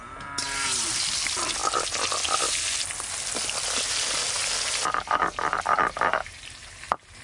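Pieces of pangas fish frying in hot oil in an aluminium kadai: a loud, steady sizzle that starts suddenly about half a second in and stops abruptly about four and a half seconds in. After it come pulsed croaking-like calls and a single sharp click.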